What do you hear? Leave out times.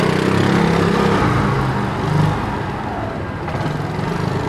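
A motor vehicle passing close by on a cobbled street.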